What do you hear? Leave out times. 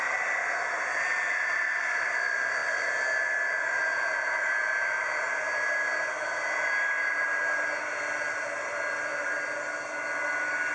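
Boeing 747-400's four turbofan engines whining steadily at taxi power, a high-pitched whine that falls slowly in pitch over a steady rush of jet noise.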